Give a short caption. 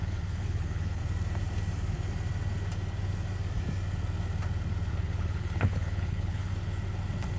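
Jeep engine running steadily at low revs as it crawls up a rocky slope.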